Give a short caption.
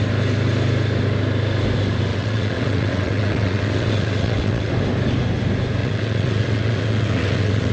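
Honda CB500X parallel-twin motorcycle engine running steadily while being ridden.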